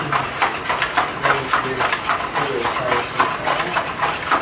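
Aldebaran NAO V4 humanoid robot walking, making a faint, even ticking of about four taps a second.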